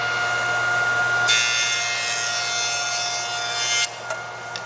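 Powermatic jointer running with a steady whine, its cutterhead cutting along the edge of a board fed through by push sticks from about one and a half seconds in until about four seconds in, when the cut stops suddenly. This is an edge-jointing pass.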